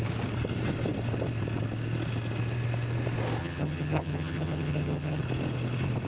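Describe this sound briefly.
Motorcycle engine running steadily while being ridden, heard from the rider's seat as a steady low hum over a haze of road noise.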